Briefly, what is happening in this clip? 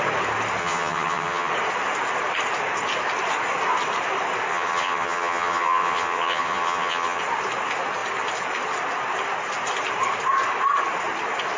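Steady, even hiss like light rain falling.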